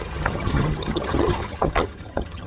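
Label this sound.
boat on water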